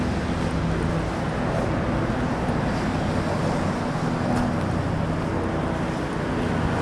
Gosford St, Coventry, UK - Tuesday afternoon, walking down Gosford Street